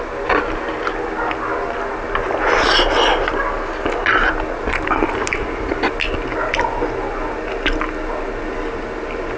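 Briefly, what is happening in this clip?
Close-miked mouth sounds of eating braised pork afritada and rice by hand.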